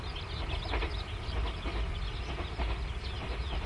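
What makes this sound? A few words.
birds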